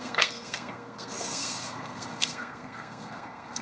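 Sheets of printer paper rustling as a page is turned, with a few sharp crackles and a brief hissy rustle about one and a half seconds in.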